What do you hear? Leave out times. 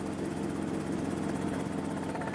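Helicopter running steadily in flight: a constant engine drone with several steady tones and a fast rotor flutter, unchanging throughout.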